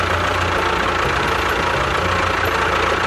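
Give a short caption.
A motor running steadily with a low, uneven chugging.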